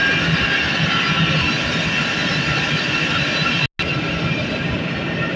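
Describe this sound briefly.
Steady mechanical hum and high whine of large water-cooled YORK chillers running in a plant room.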